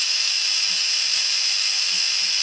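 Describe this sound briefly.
Steady, high-pitched electrical buzz of high-voltage discharges arcing through magnesium shavings.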